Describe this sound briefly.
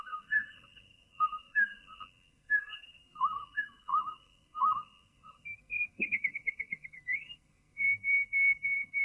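Fairly quiet high whistling and bird-like chirping.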